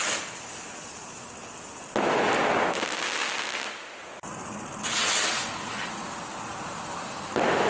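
Two Galactica flash rockets fired one after the other. Each goes up with a short whooshing hiss, then about two seconds later bursts with a sharp bang and a second and a half of crackle.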